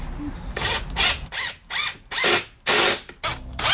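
Cordless impact driver driving a pocket-hole screw into a pine frame joint in several short bursts of the trigger, the motor whining up and down with each burst.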